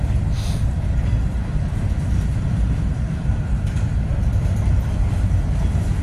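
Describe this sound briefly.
A freight train's covered hopper cars rolling past close by: a steady heavy rumble of steel wheels on the rails.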